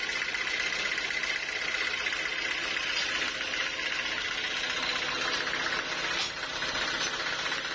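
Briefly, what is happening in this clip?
Band sawmill's engine running steadily without load, with a few brief knocks.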